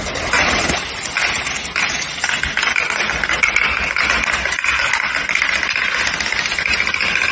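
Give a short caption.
Rows of playing cards standing on edge toppling one after another like dominoes on a hard tiled floor: a fast, continuous clattering rattle of card against card.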